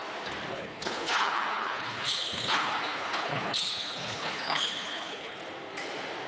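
Squash rally: the ball knocks sharply off rackets and walls about once a second, mixed with short high squeaks of court shoes on the wooden floor, in a reverberant hall.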